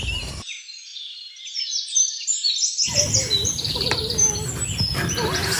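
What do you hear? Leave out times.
Small birds chirping and calling in quick, overlapping phrases over a low outdoor background noise.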